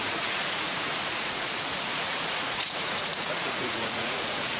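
Ocean surf breaking over rocks and washing through the channels between them: a steady, unbroken rush of white water.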